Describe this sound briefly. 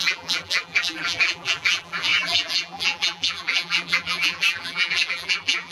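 Great egret chicks begging at the nest.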